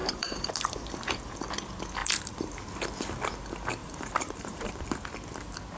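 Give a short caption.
A forkful of cheese-topped casserole chewed close to the microphone, with wet mouth clicks and smacks scattered through.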